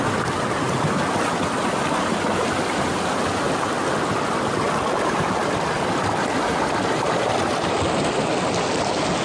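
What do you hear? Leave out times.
Shallow river running fast over rock ledges and small rapids: a steady rush of churning white water.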